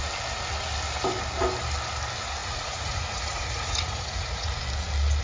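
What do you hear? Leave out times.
Vegetables and water in a hot kadai sizzling steadily.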